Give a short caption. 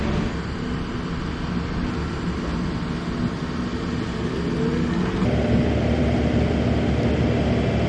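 Takeuchi TL12V2 compact track loader's diesel engine running steadily while it carries lumber on its forks.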